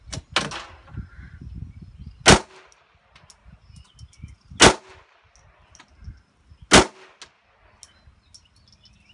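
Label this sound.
pistol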